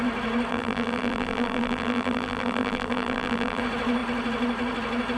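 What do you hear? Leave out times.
Starter of a 2000 Evinrude 225 FICHT V6 outboard cranking the engine on a jump pack.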